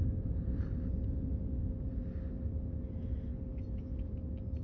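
Steady low rumble of a drop pod's cabin in flight, with a constant hum over it and a few short, high beeps.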